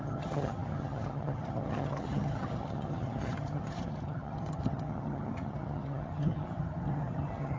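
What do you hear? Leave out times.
Light knocks and clicks of metal awning poles and spreader bars being handled and fitted.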